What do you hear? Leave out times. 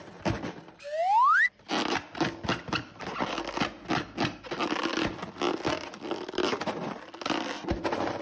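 Slime being squeezed and worked by hand: a dense run of crackling clicks.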